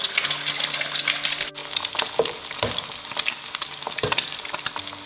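Eggs frying in hot oil in a wok: a steady sizzle and crackle, with a few sharp knocks as more eggs are cracked in.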